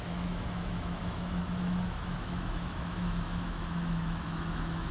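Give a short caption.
Outdoor city ambience of steady traffic-like rumble.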